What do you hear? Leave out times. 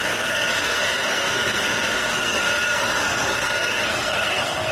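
Embossing heat tool running steadily, a constant fan rush with a thin high whine, as it melts embossing powder on a stamped sentiment.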